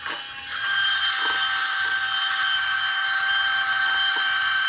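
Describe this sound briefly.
JG Blue airsoft gearbox motor running flat out while submerged in a jar of distilled water to flush dust and dirt out of it: a loud, steady high whine.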